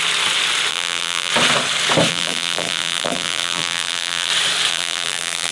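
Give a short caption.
Ground beef with diced onions sizzling in a skillet on a portable camp stove, with a wooden spatula scraping and knocking against the pan now and then.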